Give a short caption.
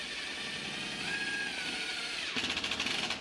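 Bosch Impactor cordless impact driver driving a long screw into a wall. Short stop-start bursts come first.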